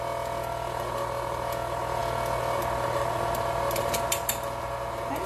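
KitchenAid Classic stand mixer running steadily, its wire whip turning through thick cornbread batter, a steady motor hum. A few sharp clicks about four seconds in.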